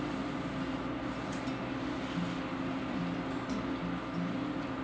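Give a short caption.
Portable induction cooktop humming steadily.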